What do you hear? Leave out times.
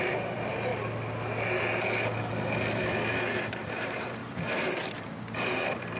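Electric motor and gear drivetrain of a 1/10 scale RC4WD Trail Finder 2 rock crawler whining, rising and falling in pitch with the throttle, while its tyres scrape and grind over rock.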